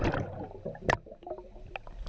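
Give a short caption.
Water sloshing and gurgling, heard muffled through a submerged camera, with sharp knocks among the noise.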